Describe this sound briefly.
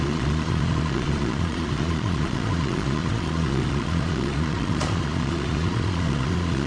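BMW S 1000 RR's inline-four engine idling steadily in neutral.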